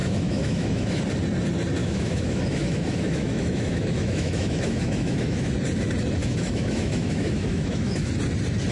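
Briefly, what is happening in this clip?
A mixed freight train of boxcars, covered hoppers and tank cars rolling past, its steel wheels running on the rails in a loud, steady noise that holds throughout.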